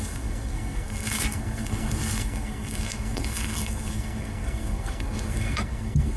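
Spatula folding airy chocolate cake batter in a glass bowl: soft, squishy swishing strokes. Near the end the glass bowl is set down on the table with a dull thump, followed by a smaller knock.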